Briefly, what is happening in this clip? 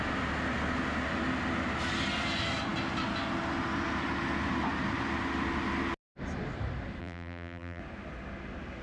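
Steady mechanical noise of heavy equipment running at an outdoor machinery show, with a low engine hum underneath.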